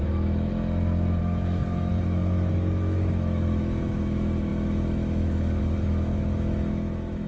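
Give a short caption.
Small fishing boat's motor under way.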